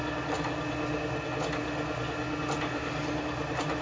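A steady mechanical hum with a faint tick roughly once a second.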